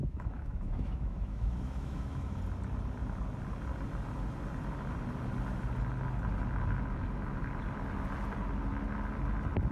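A moving car, heard from inside: a steady low rumble of road and engine noise with a faint hum. Near the end, wind starts buffeting the microphone in sharp gusts.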